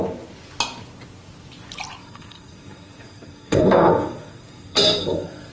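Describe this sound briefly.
Glass clinking as liquor is poured from a glass decanter into a tumbler: five separate knocks of glass on glass, several with a bright ring, and a short pour of liquid.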